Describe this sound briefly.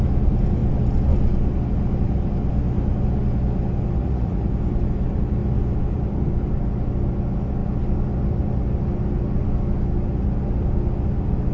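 MAN Lion's City A20 NL city bus under way, heard from inside the passenger cabin: the rear-mounted diesel engine drones steadily at an even speed over tyre and road noise.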